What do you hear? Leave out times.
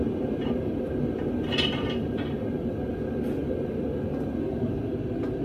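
A steady low mechanical drone.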